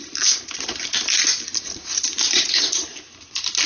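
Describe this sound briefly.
A cardboard mystery box being cut open and its packaging handled.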